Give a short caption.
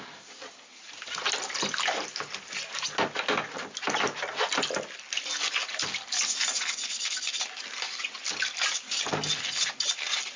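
Hand brushes scrubbing rusty metal blowtorch parts in water, in quick back-and-forth strokes with short pauses.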